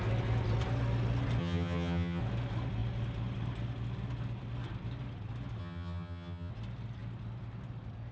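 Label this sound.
pickup truck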